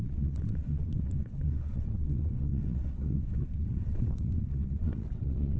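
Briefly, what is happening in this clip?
Wind buffeting the microphone of a handlebar-mounted action camera on a mountain bike riding a dirt track, a loud, steady rumble.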